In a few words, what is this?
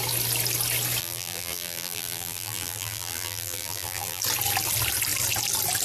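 trickling water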